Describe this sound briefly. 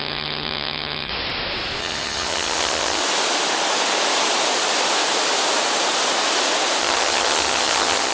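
Rushing whitewater tumbling over rocks, steady and fairly loud, with a deep rumble underneath.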